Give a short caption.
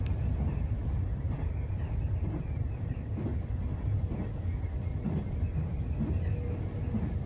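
Hanshin 8000-series electric train running at speed, heard from inside the train: a steady rumble of wheels on rail, with scattered clicks of the wheels over rail joints.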